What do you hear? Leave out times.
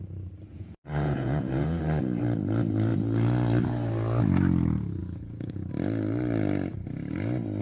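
Honda CRF150L bored out to 266cc, its single-cylinder four-stroke engine revving hard as the dirt bike is ridden, pitch climbing and dropping again and again with throttle and gear changes.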